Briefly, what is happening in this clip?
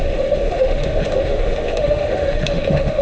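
Muffled underwater water noise: a steady, dull rushing with a low rumble, picked up by a camera held underwater. A few soft knocks and faint scattered clicks come through it.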